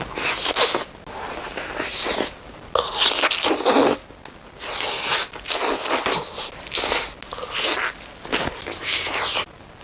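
Close-miked biting and chewing of a large stacked burger: a run of crunching, wet mouth sounds coming every second or so.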